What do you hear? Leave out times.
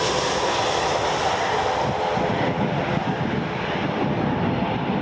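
Airbus A319 jet engines at approach power as the airliner passes low overhead on final approach, gear and flaps down.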